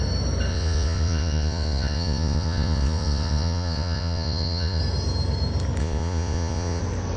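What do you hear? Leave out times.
A SunRail commuter train led by an MPI MP32PH-Q diesel locomotive passes with a loud, steady rumble.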